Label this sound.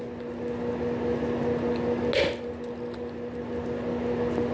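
bubblegum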